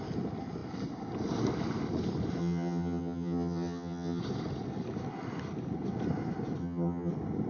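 Off-road vehicle's engine running as it drives the competition course, under a steady rumble of wind on the microphone.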